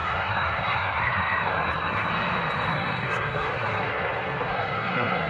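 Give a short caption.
Boeing 747-400 jumbo jet taxiing past close by on its four turbofan engines at taxi power: a steady jet rumble with a high thin whine over it.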